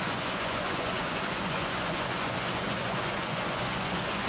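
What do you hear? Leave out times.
Water from a small garden cascade splashing over rock ledges into a shallow stream: a steady, even rush.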